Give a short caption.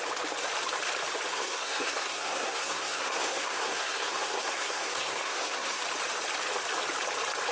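Small rocky stream splashing and trickling over stones in a short cascade into a shallow pool: a steady, even rush of water, light in the bass, with no breaks.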